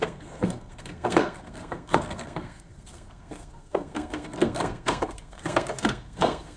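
Hard plastic engine-bay trim and a wiring-loom channel being wiggled loose and pulled out by hand: irregular plastic clicks, knocks and rubbing, in two spells with a short pause between.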